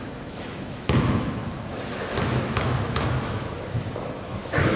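A basketball bouncing several times on a hardwood gym floor. The first bounce, about a second in, is the loudest.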